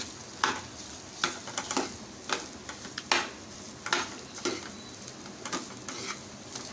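A metal spoon scraping and knocking against a steel pan as mashed potato stuffing is stirred. About a dozen uneven strokes, one every half-second to second, over a steady low hiss.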